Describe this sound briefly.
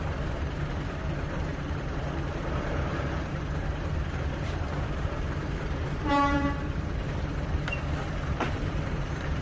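Diesel multiple unit engines running steadily.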